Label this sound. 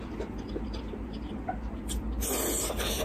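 hand on plate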